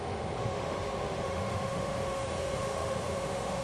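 Volvo FMX forest fire tanker's engine and water pump running steadily. A fire-hose jet hisses over the steady hum.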